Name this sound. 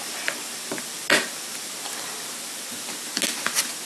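toy figurines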